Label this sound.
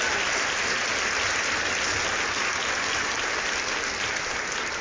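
crowd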